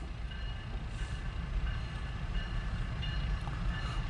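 A steady low engine rumble heard from inside a vehicle cab, with faint thin high tones now and then.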